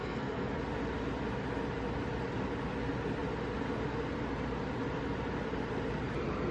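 Steady machine-like droning hum with a rushing noise, unchanging throughout.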